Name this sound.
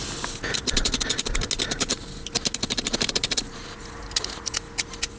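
razor blade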